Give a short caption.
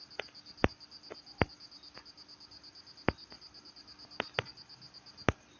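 A dozen or more sharp, irregular taps of a fingertip on a smartphone touchscreen as emboss sliders and plus/minus buttons are adjusted.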